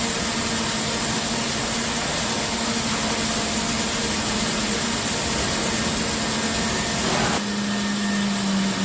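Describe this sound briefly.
Circular rip edger saw running as boards are fed through it by the chain conveyor and feed rollers: a steady mechanical drone with a constant low hum.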